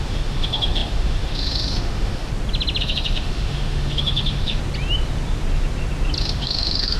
Aukštadvario seniūnija, Litauen - Lithuania, farmhouse, morning time
Sitting outside under a tree nearby the barn in the morning time. The sounds of morning birds and insects in the mellow morning wind - the incredible absence of engine noise.
international sound ambiences - topographic field recordings and social ambiences